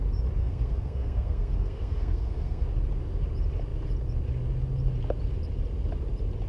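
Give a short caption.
Baitcasting reel being cranked during a lure retrieve, its faint ticking heard under a steady low rumble of handling on a chest-mounted camera.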